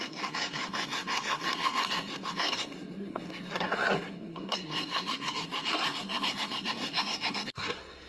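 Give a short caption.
Small hand file rasping back and forth on a metal shaft, filing out a keyway. The quick strokes come in several runs broken by short pauses.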